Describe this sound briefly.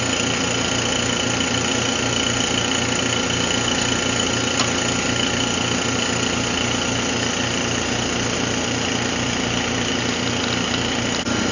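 Steady mechanical hum of a running Karl Suss MJB3 mask aligner setup, with a fast even pulsing underneath.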